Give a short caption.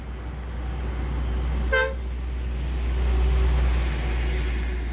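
Road traffic on a bridge.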